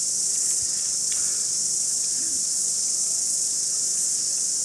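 Steady, high-pitched insect chorus, unbroken throughout.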